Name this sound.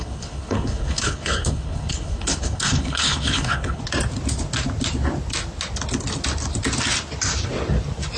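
phone typing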